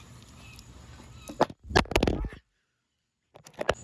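Camera being picked up and handled: a couple of sharp knocks, then loud rubbing on the microphone for about a second, broken off by a gap of dead silence and two more clicks near the end.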